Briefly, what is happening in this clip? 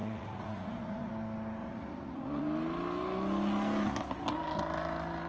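Sports cars accelerating hard as they leave, one after another.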